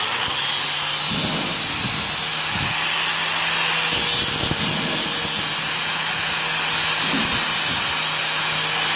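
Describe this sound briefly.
Grinding wheel running with a metal buckle piece pressed against it to clean it up: a steady motor hum under a loud grinding hiss that drops away briefly several times.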